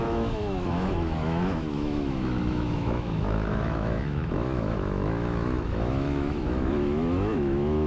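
Motocross bike engine revving up and down as it is ridden, its pitch rising and falling repeatedly with the throttle and gear changes.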